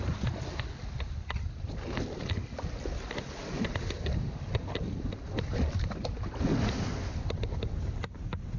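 Heavy wind buffeting the microphone over choppy sea, with waves splashing against a small boat's hull and scattered sharp clicks.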